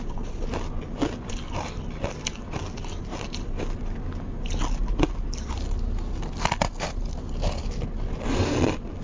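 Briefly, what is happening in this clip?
Refrozen shaved ice coated in green powder being bitten and chewed close to the microphone: a dense run of crisp crunching and crackling.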